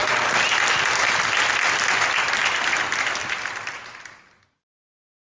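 Audience applauding with dense, steady clapping that fades out over the last second or so and stops about four and a half seconds in.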